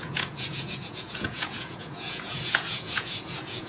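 Hands rubbing a sheet of paper down onto a paint-covered silicone craft mat to pick up a mono print: faint, quick, repeated swishing strokes of palm on paper.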